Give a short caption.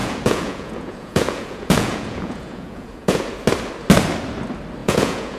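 Aerial fireworks shells bursting: a quick run of about a dozen sharp bangs, often in pairs or threes, each with a ringing, echoing tail.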